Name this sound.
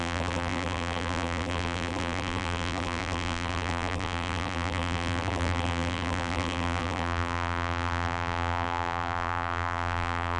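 train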